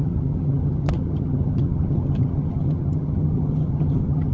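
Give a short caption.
Steady low rumble of an airliner's engines and rushing air heard from inside the passenger cabin on final approach for landing, with flaps extended.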